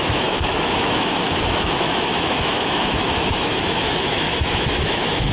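Small river rapids: shallow water rushing steadily over stones in a white-water riffle, with wind buffeting the microphone in low thumps near the end.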